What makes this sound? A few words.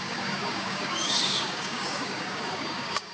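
ambience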